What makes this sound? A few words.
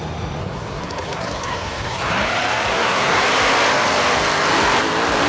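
race buggy engine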